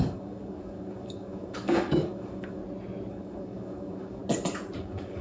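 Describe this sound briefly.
Plastic squeeze bottle of Dijon mustard being handled, shaken and squeezed: a few sharp clicks and knocks.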